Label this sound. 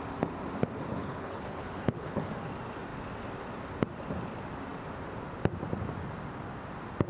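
fireworks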